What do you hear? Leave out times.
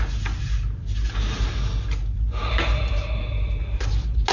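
Sheets of paper rustling as they are picked up and handled, in several short bouts.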